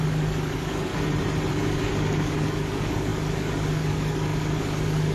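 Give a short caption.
Kubota MU5502 tractor's four-cylinder diesel engine running steadily under load, driving a rotavator through flooded paddy mud.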